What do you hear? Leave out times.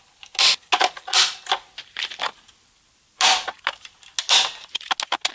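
Electrical control modules such as relays being snapped onto DIN mounting rails in a CNC control cabinet. It is a run of sharp, irregularly spaced plastic clicks and snaps, some with a brief ring, with short pauses between groups.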